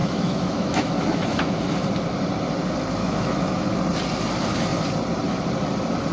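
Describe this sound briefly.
JCB 3DX backhoe loader's four-cylinder diesel engine running steadily under load while the backhoe digs wet soil.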